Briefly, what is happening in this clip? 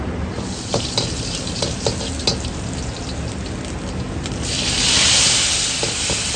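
Beef and bitter gourd sizzling in a hot wok as they are stir-fried, with a metal wok ladle scraping and clanking against the pan.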